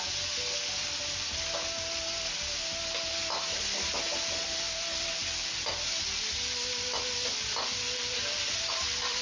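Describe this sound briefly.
Komatsuna stems and Sichuan pepper stir-frying in hot oil in a wok: a steady sizzle, with a metal ladle scraping and clinking against the wok many times as the greens are tossed.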